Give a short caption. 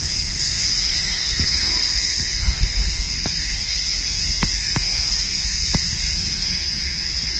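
Insects calling in a steady, continuous high-pitched drone, over a low rumble and a few faint clicks.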